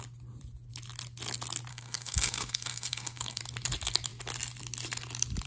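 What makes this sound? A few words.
plastic wrapper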